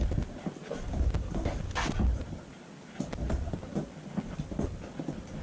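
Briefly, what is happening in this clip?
Husky puppy chewing, heard close up through a camera strapped to her harness: irregular clicks and knocks over low thumps and fur rustling.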